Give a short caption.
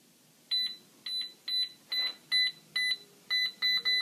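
Livestrong LS8.0T treadmill console beeping as its buttons are pressed: one long beep.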